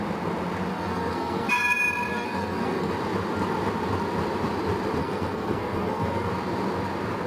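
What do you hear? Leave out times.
Street tram passing on rails.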